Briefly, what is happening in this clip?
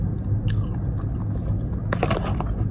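Close-up eating sounds: a mouthful of noodles being chewed, with light clicks of a plastic fork and spoon against the food container.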